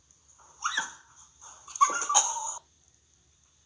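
A dog on a couch giving two annoyed cries: a short one falling in pitch about a second in, then a louder, longer one about two seconds in.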